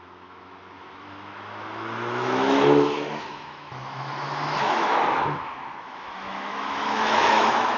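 Cars driving past one after another, three passes swelling and fading; the first engine's note rises as it accelerates by. The last and close pass is a Toyota Supra.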